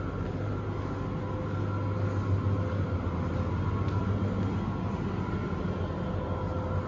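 Steady indoor room hum from building machinery: a low drone with a few faint steady higher tones above it.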